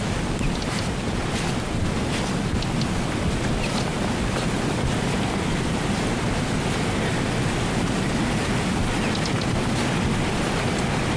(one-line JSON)
{"date": "2011-07-08 18:02:00", "description": "Zugangsweg zum Alphotel, der Mond soll hier betörend scheinen, noch ist es ein wenig bedeckt, doch heute ist Halbmond, wird werden sehen, die Luft ist geschmeidig udn rein", "latitude": "46.41", "longitude": "7.77", "altitude": "2048", "timezone": "Europe/Zurich"}